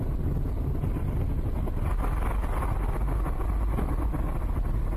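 Steady rumbling noise of a moving vehicle, heavy in the low end, with wind on the microphone.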